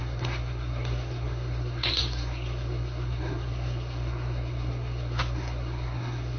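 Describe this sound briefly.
Sharp clicks and clinks of a plastic oil bottle against the metal fork tube as fork oil is poured into a motorcycle's front fork.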